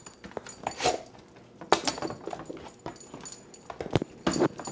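Rubber squeaky dog toy squeaking as a German shepherd chews it: several short squeaks at irregular intervals, with small clicks between them.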